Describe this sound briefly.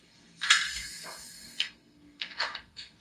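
Feedback Sports bike repair stand being adjusted by hand: its telescoping tube slides and its clamp and fittings click and knock, in about half a dozen short clicks.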